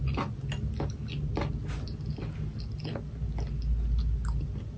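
A person chewing french fries close to the microphone: a run of small, quiet chewing clicks, about two a second.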